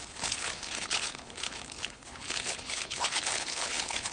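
A rag scrubbing sprayed-on grime off a small metal plate from a ring roller, with the plastic sheeting under the hands crinkling, in irregular rubbing strokes.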